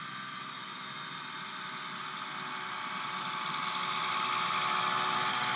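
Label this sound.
aircraft engine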